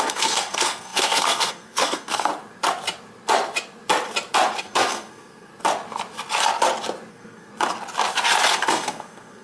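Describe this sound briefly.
Cardboard tea box being handled and its flaps pushed shut: a run of short crinkles and taps.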